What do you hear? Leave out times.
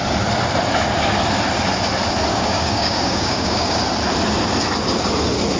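Maize thresher running, a loud, steady, unbroken machine noise.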